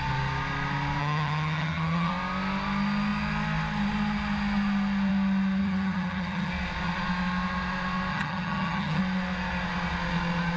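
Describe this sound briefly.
BMW S1000RR inline-four sport bike engine under way at track speed.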